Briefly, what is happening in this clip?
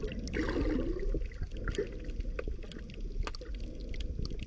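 Underwater sound picked up by a submerged camera: muffled water gurgling and sloshing over a steady low rumble.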